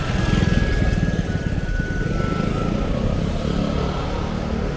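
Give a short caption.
Street traffic going by.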